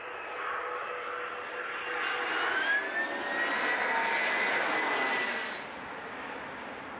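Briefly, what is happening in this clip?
Airbus Beluga XL's twin Rolls-Royce Trent 700 turbofans passing low overhead.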